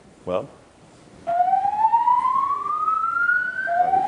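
Fire alarm sounding a slow whoop: one tone rising steadily in pitch over about two and a half seconds, then dropping back and rising again. It is silent at first and starts up about one and a half seconds in.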